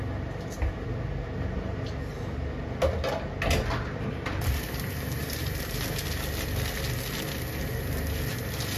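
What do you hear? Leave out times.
Creamy soy-milk miso ramen soup simmering in a pan over a steady low rumble, with a ladle clicking against the pan a few times.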